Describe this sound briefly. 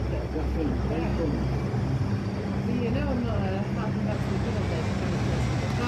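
People talking over the steady low hum of a train standing at the platform.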